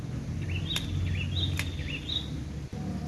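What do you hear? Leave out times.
Tap water gushing into a plastic colander of bean sprouts.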